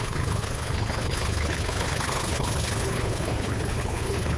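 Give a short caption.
Diesel locomotive engines working hard under power as trains approach and pass: a steady low engine drone under loud rushing noise.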